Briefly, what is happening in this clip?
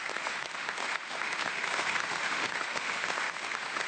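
Large theatre audience applauding steadily, many hands clapping at once.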